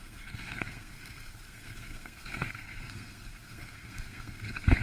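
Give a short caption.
Steady wind rush buffeting the microphone of a ski tourer's action camera while moving over snow, with a hiss that fits skis on the snow. A few short thumps break through.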